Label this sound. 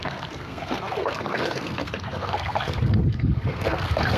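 water splashing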